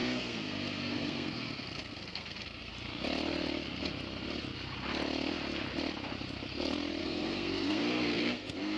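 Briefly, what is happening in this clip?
Motocross dirt bike engine heard from on board while riding a track, its pitch repeatedly rising and falling as the throttle is opened and closed.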